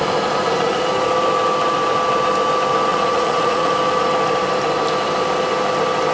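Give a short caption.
Metal lathe running and cutting a new hinge-pin barrel, a long curl of swarf coming off the work. A steady hum with a constant whine from the machine.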